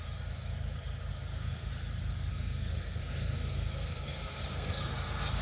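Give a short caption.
Diesel locomotives of a double-stack freight train approaching.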